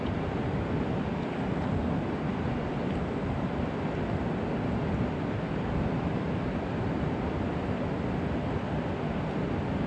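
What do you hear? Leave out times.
Steady rushing roar of water pouring down a concrete dam spillway and churning into the river below.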